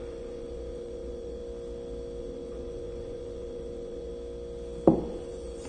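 A steady electrical hum of a few close, even tones, with one short knock about four and a half seconds in as a porcelain cup is set down on the table.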